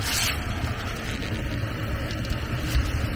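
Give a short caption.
Paper bag rustling, with a few light clicks and two brief scrapes, as powder is poured from it into a simmering pot. A steady low rumble runs beneath.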